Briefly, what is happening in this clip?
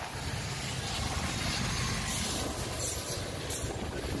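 Norfolk Southern freight train passing at close range: a steady rumble and clatter of freight-car wheels running over the rails as a long string of cars rolls by.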